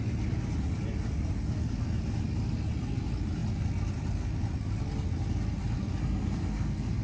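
Steady low engine and exhaust rumble of pickup trucks cruising slowly past. A run of short, sharp clicks comes in near the end.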